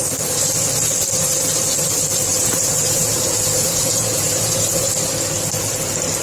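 Melted butter sizzling steadily in a hot nonstick pan, over a steady low hum.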